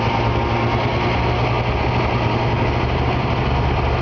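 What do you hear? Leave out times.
Snowmobile engine running under way, loud and steady.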